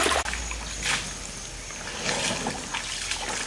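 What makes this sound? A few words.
wading footsteps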